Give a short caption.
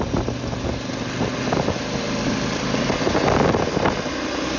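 Adventure motorcycle's engine running steadily while riding on a gravel road.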